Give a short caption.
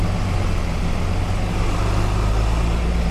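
Ford Super Duty rollback truck driving at highway speed, heard from inside the cab: a steady low drone of engine and road noise.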